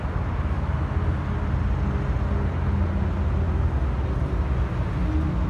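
Steady low rumble of motor-vehicle noise, engine and road sound without let-up.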